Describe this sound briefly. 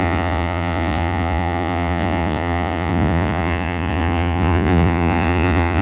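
Diesel engines of loaded dump trucks, a Nissan Diesel among them, running as they drive past.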